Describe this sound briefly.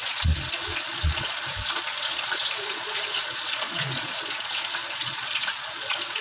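Banana and potato pieces frying in oil in a small pan, a steady sizzle, while a spatula turns and scrapes them.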